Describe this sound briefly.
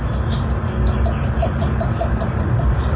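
Chili powder being shaken and tapped from a glass spice jar into a measuring spoon.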